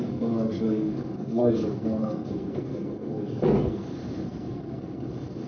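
Low, indistinct voices for the first couple of seconds, then a single sharp knock, the loudest sound, a little before four seconds in.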